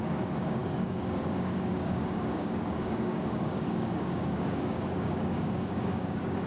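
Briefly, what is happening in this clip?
Scania N113DRB double-decker bus's diesel engine running steadily under way, with a constant mechanical drone and hum.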